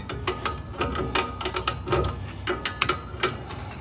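Parking brake star adjuster (spur-gear adjuster wheel) on a Nissan Titan's drum-in-hat rear brake, turned by hand so that it ratchets over its detent spring in a run of uneven clicks, about three or four a second, some with a light metallic ring. Turning it expands the parking brake shoes to take up their clearance.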